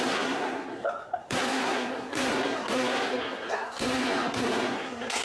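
Open-hand slaps on a raw chicken breast lying on a plate: about seven sharp smacks, unevenly spaced roughly a second apart, with laughter between them.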